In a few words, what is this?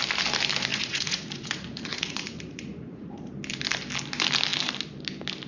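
candy wrapper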